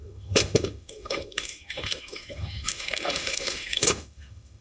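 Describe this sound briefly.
Green mangoes being washed by hand in a steel bowl of water.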